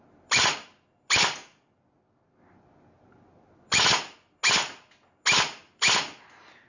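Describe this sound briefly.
Specna Arms Edge 2.0 SA-E39 electric airsoft M4 carbine firing 0.25 g BBs on its full-auto setting.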